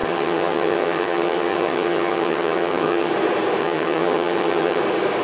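Bodum Bistro 0.5-litre electric kettle heating water: a steady rushing hiss as the water works up toward the boil, not yet at a full rolling boil.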